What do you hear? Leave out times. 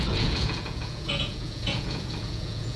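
Small-gauge railway passenger carriage in motion: a steady low rumble with irregular clicks and rattles from the wheels and bodywork.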